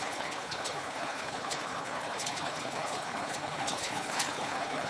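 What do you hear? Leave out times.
STLP400 feed pellet line running: the pellet mill and screw feeder give a steady mechanical hum with a low steady tone.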